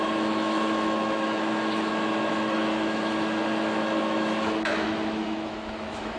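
Electric gear motor turning a parts-unloading table, running with a steady hum. About four and a half seconds in there is a sharp click, after which the hum is quieter.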